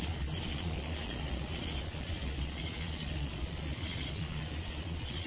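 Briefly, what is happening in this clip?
Night insect chorus of crickets.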